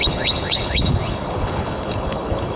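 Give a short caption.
A songbird singing one phrase: a short held note.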